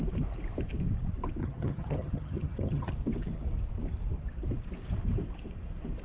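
Water lapping and splashing against a kayak hull in short irregular slaps, with wind rumbling on the microphone.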